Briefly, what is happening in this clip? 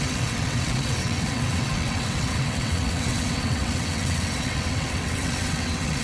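Honey bee colony buzzing on an open brood frame: a steady low drone with no breaks.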